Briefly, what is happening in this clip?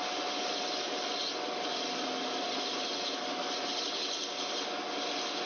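Metal lathe turning a brass workpiece while a cutting tool is fed into it: a steady scraping hiss of the cut over the lathe's constant hum.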